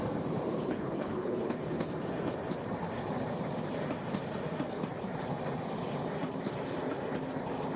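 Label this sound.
passenger train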